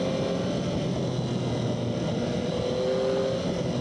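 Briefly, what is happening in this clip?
Motorcycle engine heard onboard while riding, with wind rush. The engine holds fairly steady revs through the bends.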